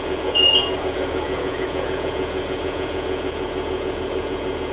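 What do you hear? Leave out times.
Transit bus's Cummins ISL diesel engine idling steadily.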